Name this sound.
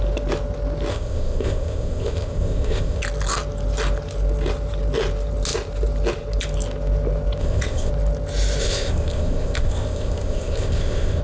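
chewing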